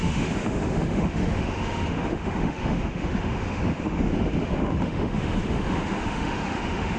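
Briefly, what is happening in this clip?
Airbus A330-900neo airliner's Rolls-Royce Trent 7000 turbofans on final approach and landing.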